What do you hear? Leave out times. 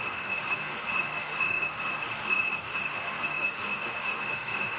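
CS-C automatic barbed wire making machine running: a steady mechanical clatter with a constant high-pitched whine.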